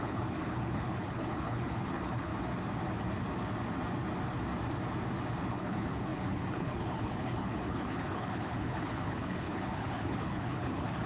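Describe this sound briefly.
Steady engine and airflow noise inside the cabin of a Boeing 747-400, its General Electric CF6-80C2 engines running during the descent on approach.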